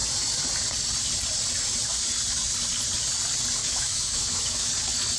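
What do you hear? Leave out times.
Steady outdoor background hiss with a few faint clicks.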